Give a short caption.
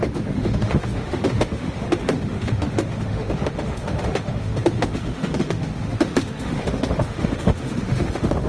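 Chance Rides C.P. Huntington amusement-park train running along its narrow-gauge track, heard from on board: a steady low rumble with frequent sharp clicks of the wheels over the rail joints.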